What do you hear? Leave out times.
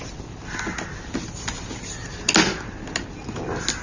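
Plastic handling noises of a Steelbird SBH17 helmet visor being pressed and worked onto its side pivot mount by hand: soft rubbing and fiddling with scattered sharp clicks.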